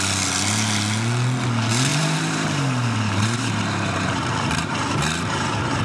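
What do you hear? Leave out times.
Case 600 pulling tractor's engine running loud and being revved up and down.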